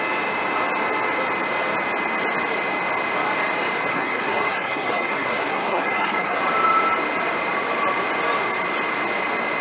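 New York City subway train of 7-line cars running along the elevated track. It makes a steady rushing noise with a thin, steady high tone over it.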